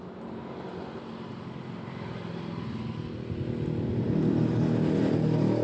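A motor vehicle's engine nearby, growing steadily louder, loudest near the end, then starting to fade, as it passes by.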